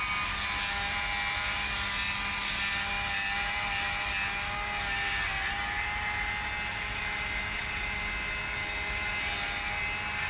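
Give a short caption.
Steady background noise with faint, slightly wavering whining tones running through it, without any distinct event.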